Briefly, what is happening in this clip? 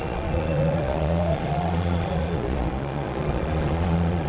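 Cabin sound of a Wright-bodied Volvo single-deck bus on the move: steady engine and road rumble.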